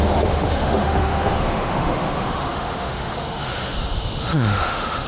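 Outdoor ambience of a road bridge: steady wind on the microphone and traffic noise. About four and a half seconds in comes a short falling sigh or grunt from a person.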